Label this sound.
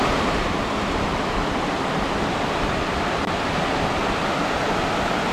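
stream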